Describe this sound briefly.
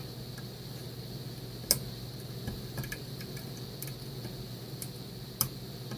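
Small sharp metallic clicks and ticks at irregular intervals as a lock pick works the serrated pins of a Mul-T-Lock Interactive cylinder held under tension, with a few louder clicks standing out among the fainter ones.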